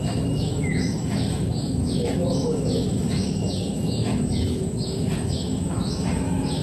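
A bird chirping over and over, about two short falling chirps a second, faint over a low steady background rumble.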